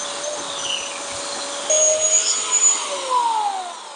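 Bosch electric chainsaw running at full speed as it cuts a groove into a deadwood log, with a steady motor whine. It gets louder about two seconds in, then the trigger is released and the motor winds down with falling pitch near the end.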